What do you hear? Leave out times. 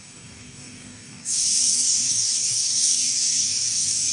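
A burst of compressed air hissing from the automated laser-cutting and robot sorting cell.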